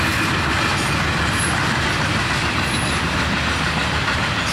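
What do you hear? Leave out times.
Double-stack intermodal freight train's well cars rolling past, a steady, loud noise of steel wheels running on the rails.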